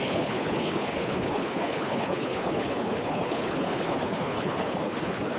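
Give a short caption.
Shallow water rushing steadily over sand where it runs into the ocean, a constant even wash of flowing water.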